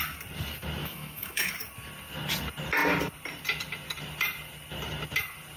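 Steel wrench clinking against the cylinder-base nuts and cast-iron body of an old three-cylinder air compressor pump as a nut is worked loose: a handful of sharp metal clinks, with one longer, louder scraping clank about two and a half seconds in.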